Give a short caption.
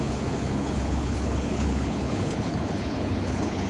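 Bus engine drone and road noise heard from inside the moving bus's cabin, a steady low hum under an even rushing noise.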